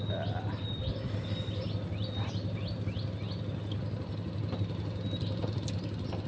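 A bird chirping repeatedly in short downward-sliding notes, over a steady low hum.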